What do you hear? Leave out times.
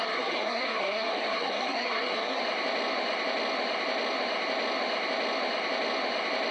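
Steady diesel idle from an O scale Amtrak F59PHI model locomotive's sound system, played through its small speaker with a narrow, tinny range and an even, unchanging level.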